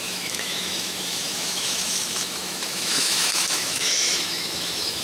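Caterpillar droppings (frass) falling from the forest canopy onto leaves and leaf litter: a few faint, sharp ticks over a soft hiss, like light rain but not rain.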